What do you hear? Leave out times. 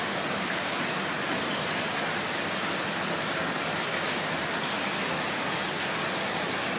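Aquarium air stone bubbling: a steady rush of air bubbles rising and breaking at the water surface.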